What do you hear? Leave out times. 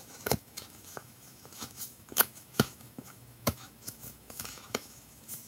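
Clear plastic sticker packet crinkling and paper die-cut stickers rustling as they are handled.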